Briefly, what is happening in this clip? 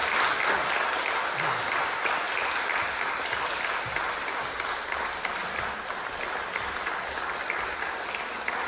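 Audience applauding steadily, dense clapping from many hands.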